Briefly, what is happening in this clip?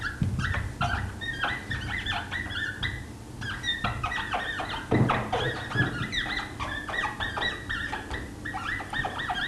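Whiteboard marker squeaking against the board in quick, short handwriting strokes, pitched and scratchy, with a few soft knocks of the marker between words.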